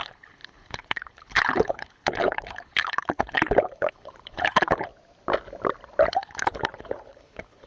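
Water sloshing and splashing in irregular bursts, with sharp clicks mixed in, dying down near the end.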